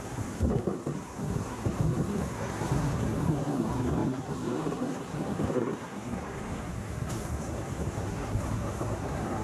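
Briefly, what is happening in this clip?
Wind buffeting the microphone.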